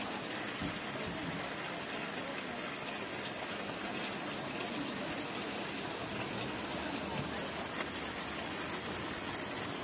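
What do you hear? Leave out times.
Steady, high-pitched buzzing of a cicada chorus, rising and falling slightly in strength, over a low background hum.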